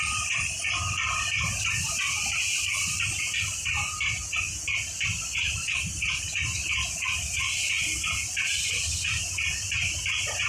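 Rapid, even chirping, about four pulses a second, over a steady hiss and low rumble of running ice plant machinery.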